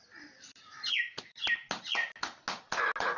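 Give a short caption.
Common myna calling: a few short harsh notes.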